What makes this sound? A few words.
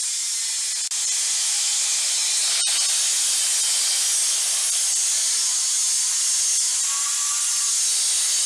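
angle grinder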